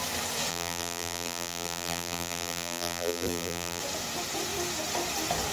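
Potatoes and spices sizzling in oil in a kadai, a steady hiss. A short louder knock comes about three seconds in.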